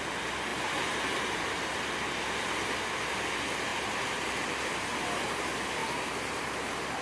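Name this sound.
surf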